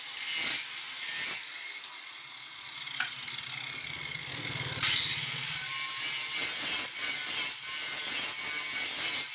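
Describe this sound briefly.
Handheld angle grinder grinding a steel knife blade: a loud, rasping hiss cut by many brief breaks as the blade comes off the disc.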